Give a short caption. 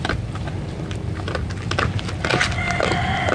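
Doberman crunching and gnawing a raw deer spine.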